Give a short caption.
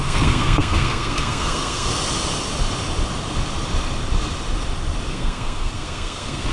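Wind rumbling on the microphone over the wash of sea surf.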